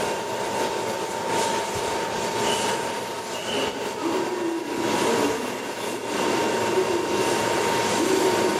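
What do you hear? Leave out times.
100 series Shinkansen train moving slowly at a station platform: rail and wheel noise, with a steady high-pitched tone held throughout.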